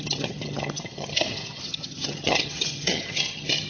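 A Rottweiler scrambling after a ball on a concrete floor: irregular scraping and clicking of its claws, with metallic clinking from its chain collar.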